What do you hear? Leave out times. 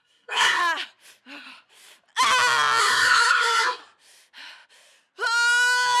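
A woman's voice screaming in a comic imitation of Wolverine's battle roars: two short screams falling in pitch.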